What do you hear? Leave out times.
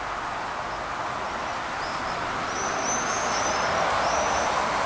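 Steady road traffic noise with passing vehicles swelling a few times.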